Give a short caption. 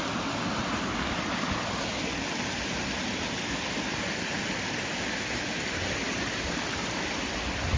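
Mountain stream rushing over rock slabs in small cascades: a steady, even rush of water.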